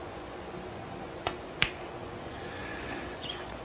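Two sharp clicks about a third of a second apart, the second louder: a snooker cue tip striking the cue ball, then the cue ball hitting the object ball. A few faint ticks of ball contact follow near the end.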